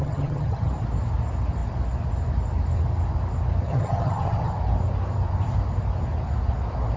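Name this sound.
cricket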